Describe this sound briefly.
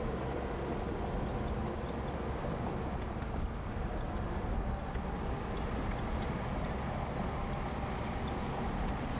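Dump truck's diesel engine running steadily while its tipper bed is raised to dump a load of soil.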